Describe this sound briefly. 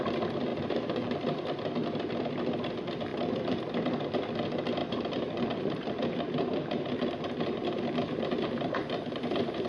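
Water at a rolling boil in a stainless steel pot, with a steady rapid rattle of eggs knocking against the pot and each other.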